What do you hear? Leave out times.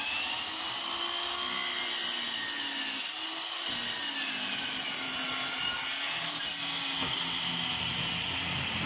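Electric compound miter saw starting up with a rising whine.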